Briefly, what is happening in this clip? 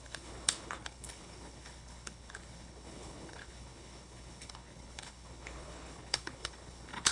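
Irregular light clicks and taps of a hobby knife and fingertips trimming and pressing vinyl decal on the hard shell of an AFX FX-41DS motorcycle helmet, over a faint steady low hum.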